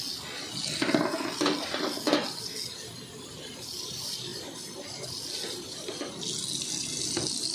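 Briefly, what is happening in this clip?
Tap water running steadily and splashing over a plastic baby bottle and its parts as they are rinsed by hand in a stainless steel sink.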